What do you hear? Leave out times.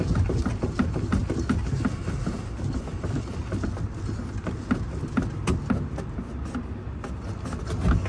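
Scattered small metallic clicks and knocks as a condenser fan hub is worked on a motor shaft held with channel-lock pliers.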